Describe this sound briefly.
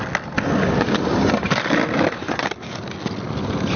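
Skateboard wheels rolling on asphalt and concrete, with repeated sharp clacks of the board popping, landing and slapping the pavement during kickflip attempts over a small gap, some of which end in falls.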